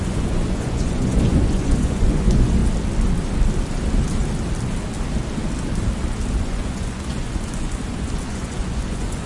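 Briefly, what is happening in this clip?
Heavy rain falling steadily, with rolling thunder.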